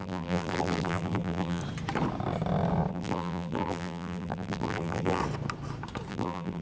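Irregular clicks, knocks and rustling of the camera being handled up against a chain-link fence, loudest in short bursts about half a second in, near the middle and about five and a half seconds in.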